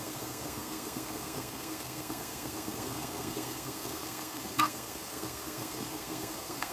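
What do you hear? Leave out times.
Onion-tomato masala frying in oil in a pan, a steady low sizzle, with the masala cooked down until the oil has separated.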